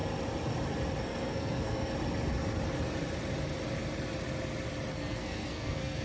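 Car engine idling steadily: a low rumble with a steady whine over it.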